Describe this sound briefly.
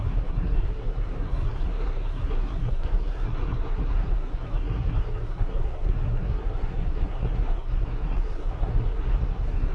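Steady road noise inside a Tesla electric car's cabin at highway speed on rain-wet pavement: tyres on the wet road with a low rumble and a hiss, and no engine note.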